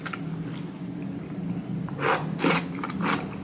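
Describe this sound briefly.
Close-miked mouth sounds of someone eating spicy ramen.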